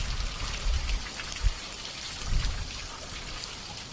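Water gushing out of the open suction inlet of a Godiva fire pump and splashing onto the fittings below, easing to a thin trickle in the last second or so. It is the fire engine's water tank draining out because the lever that would have stopped it was not pulled. A few dull low bumps in the first three seconds.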